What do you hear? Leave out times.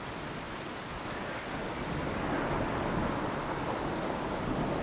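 Steady heavy rain with thunder.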